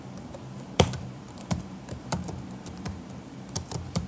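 Typing on a computer keyboard: a run of unevenly spaced key clicks, the loudest about a second in.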